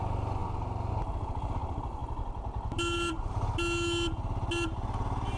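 Royal Enfield Himalayan's 411 cc single-cylinder engine running at road speed, heard from the rider's seat. About three seconds in, a horn sounds three short single-pitched blasts, the last the shortest, while overtaking a car.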